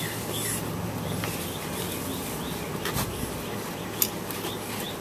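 A bird chirping in a steady run of short, repeated notes, about three a second, fading out in the first second or two. A few faint clicks follow, with a sharper one about four seconds in.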